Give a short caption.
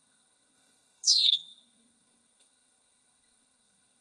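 African grey parrot whistling.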